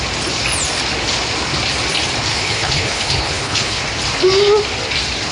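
Steady hiss of rain with scattered light patter. A brief high, falling squeak comes about a second in, and a short vocal sound a little after four seconds.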